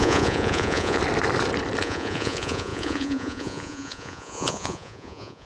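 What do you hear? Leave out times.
KuKirin G1 Pro dual-motor electric off-road scooter ridden through standing water, its tyres throwing up spray against the mudguards.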